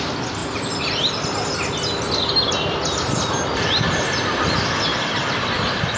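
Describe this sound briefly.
Small songbirds chirping and singing, many short calls and trills, over steady outdoor background noise.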